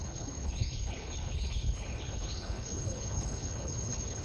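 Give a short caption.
Outdoor insect ambience: a steady, high-pitched insect drone.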